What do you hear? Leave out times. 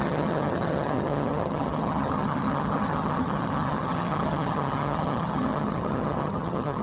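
Steady road traffic on a busy city street.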